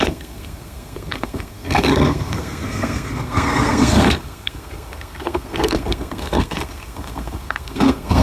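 Blade cutting and tearing the packing tape on a cardboard shipping box: scraping and ripping of tape and cardboard with scattered taps and knocks as the box is handled. A longer scraping tear runs through the middle, and two louder knocks come near the end.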